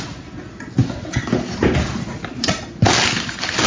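Hands rummaging in a cardboard shipping box: a few light knocks against the cardboard, then a rustle of packing material from about three seconds in.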